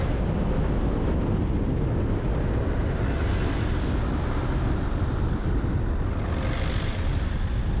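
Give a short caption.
Steady low rumble of a car driving on city streets: engine and tyre noise, with a few brief swells as other sounds rise and fall.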